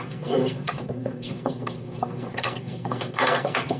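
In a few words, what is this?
power tool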